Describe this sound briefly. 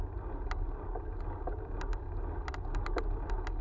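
Steady rolling road noise and wind rush picked up by a camera mounted on a moving vehicle on asphalt. Many small irregular clicks and rattles run through it.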